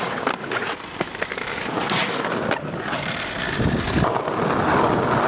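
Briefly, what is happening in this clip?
Skateboard on a flat bar and a stone plaza: several sharp clacks of the deck and trucks over the rumble of wheels rolling on marble paving, as the skater bails and the board runs loose.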